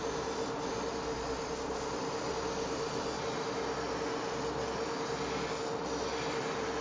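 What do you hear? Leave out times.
Airbrush spraying model paint inside a hobby spray booth: a steady machine hum, with a regular low pulsing, under the hiss of air and paint from the airbrush.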